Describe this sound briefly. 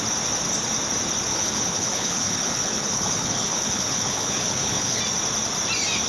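Steady high-pitched insect chorus, a continuous trill.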